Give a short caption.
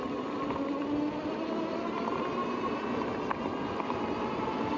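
Electric bike's motor whining under acceleration over the rush of wind and tyre noise.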